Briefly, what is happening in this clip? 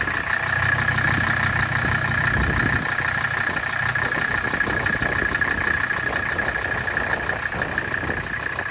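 Mercedes W123 diesel engine idling steadily after new valve stem seals, a valve adjustment and a fresh valve cover gasket.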